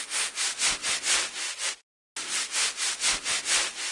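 Scalp brush scrubbing through lathered hair, in rhythmic scratchy strokes about four a second. The scrubbing comes in two runs of about two seconds each, with a brief pause in the middle.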